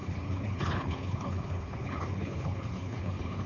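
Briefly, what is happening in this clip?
Heavy diesel earthmoving machinery at work: a Kobelco hydraulic excavator digging, with crawler bulldozers running behind it, gives a steady low engine rumble.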